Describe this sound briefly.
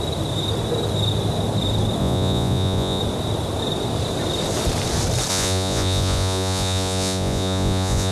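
Crickets chirping in a steady, even high trill over a low outdoor rumble.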